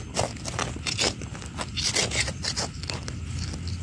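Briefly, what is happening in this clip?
Knife blade scraping and cutting into soil.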